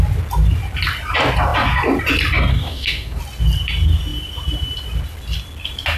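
Close-up mouth sounds of a man eating fried chicken drumsticks: wet chewing and lip-smacking, with a burst of smacks and bites about one to three seconds in.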